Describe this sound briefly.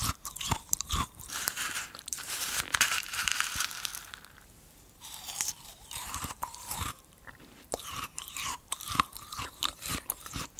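Close-miked crunching and chewing of frozen bead ice cream, eaten by the spoonful: bursts of sharp, crisp cracks with short pauses between mouthfuls.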